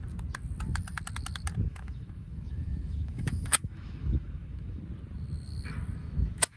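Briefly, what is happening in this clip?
Academy M9 airsoft BB pistol firing: a string of sharp snapping shots, some single and some in quick pairs.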